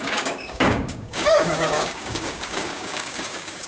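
Knocks and a rustling hiss of feed being handled: a cup scooped into grain in a feed bin, with a couple of clunks about one and one-and-a-half seconds in.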